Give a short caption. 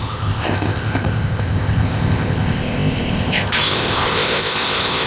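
Electric angle grinder with a sanding disc running steadily as it sands a fiberglass-coated speaker box panel.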